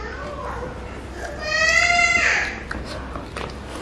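Two high-pitched, drawn-out vocal calls: a short falling one at the start and a longer, louder one about one and a half seconds in.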